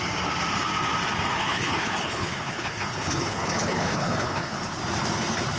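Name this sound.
passenger train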